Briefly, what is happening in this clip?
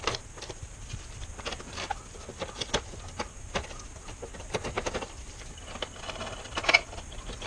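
Hobby knife blade scraping old sticker remains off a hard plastic toy playset: faint, irregular scratches and clicks.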